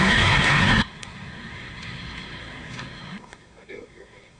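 A person's shout over loud rushing noise, cut off abruptly about a second in. A faint steady low hum follows.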